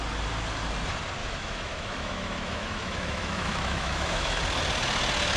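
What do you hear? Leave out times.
A van driving slowly past on a wet brick street.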